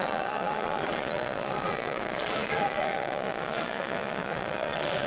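Hand-pelota rally: the hard ball smacks sharply off players' bare hands and the frontón walls, about once every second or so, over a background of crowd voices.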